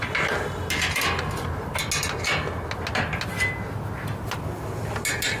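Box-end wrench working a bolt on a steel headache-rack bracket: a series of short, irregular metal clicks as the bolt is snugged down.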